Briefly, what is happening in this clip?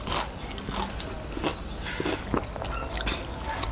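Close-up eating sounds of someone eating by hand.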